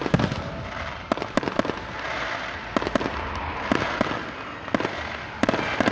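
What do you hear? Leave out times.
Fireworks display.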